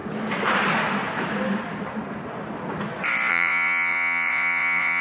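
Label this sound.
buzzer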